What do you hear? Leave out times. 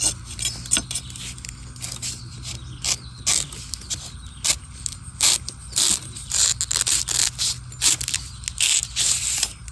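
Knife cutting into a fresh bamboo shoot at its base among dry bamboo litter.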